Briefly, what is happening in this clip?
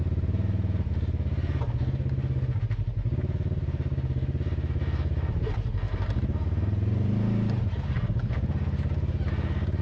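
Polaris RZR side-by-side's engine running at low speed while crawling over rocks.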